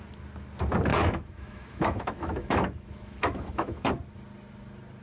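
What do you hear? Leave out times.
Black plastic wheelie bin lid being opened and handled: a string of hollow plastic knocks and clatters.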